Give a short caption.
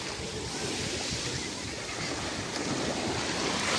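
Small sea waves washing around in the shallows, with wind buffeting the microphone.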